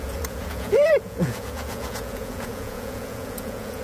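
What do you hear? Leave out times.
Swarm of honey bees buzzing around an open hive box and the opened wall cavity, a steady hum.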